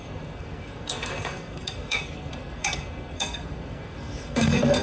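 Metal spoon clinking and scraping on a ceramic plate as cubes of raw potato are spooned into an air fryer basket, a few separate clinks, then a heavier knock near the end.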